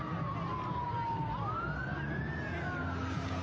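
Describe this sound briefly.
Emergency vehicle siren wailing.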